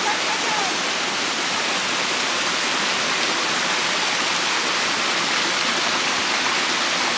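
Waterfall rushing: a loud, steady wash of falling water.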